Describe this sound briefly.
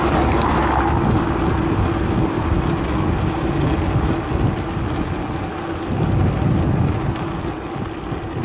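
Road traffic noise.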